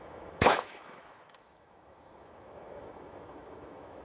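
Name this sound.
revolver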